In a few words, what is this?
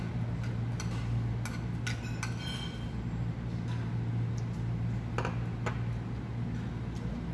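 cutlery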